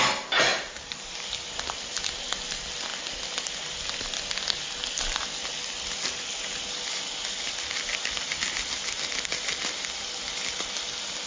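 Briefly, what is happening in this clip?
Food sizzling as it is stir-fried in a wok.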